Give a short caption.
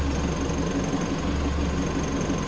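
A vehicle engine idling.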